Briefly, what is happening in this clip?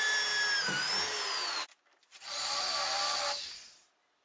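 Corded electric drill boring into square steel tubing clamped in a vise.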